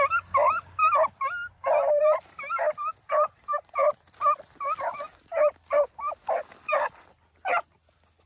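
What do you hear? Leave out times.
Beagle hounds giving tongue on a rabbit trail.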